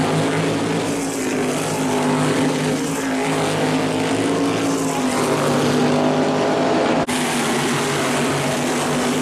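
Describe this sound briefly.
A pack of modified race cars running at racing speed, their engine notes rising and falling as the cars pass. The sound is loud and steady.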